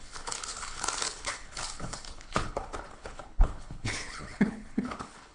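Plastic wrapping and the cardboard of a Playbook football card box crinkling and rustling as they are handled and opened, with a single knock about three and a half seconds in.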